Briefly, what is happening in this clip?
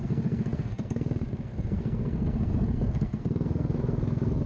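Predator 212 Hemi single-cylinder four-stroke engine on a Coleman CT100U mini bike running under way, heard close up from on the bike, with the throttle dropping off briefly a few times.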